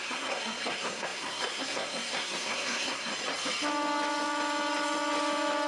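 JS-class 2-8-2 steam locomotive working a freight train, its exhaust beating in a quick, even rhythm. About three and a half seconds in its steam whistle sounds: one long, steady blast that holds on.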